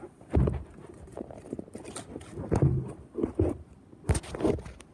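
Handling noise: the recording device being moved and bumped about, a string of irregular knocks and rustles, the loudest a sharp knock about half a second in.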